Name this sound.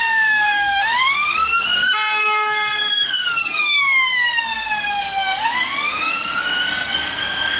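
siren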